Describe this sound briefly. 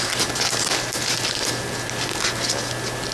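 Light handling clicks and ticks from the metal snap hook on the strap and the zipper pulls of a nylon Pacsafe Daysafe crossbody bag being fiddled with in the hands.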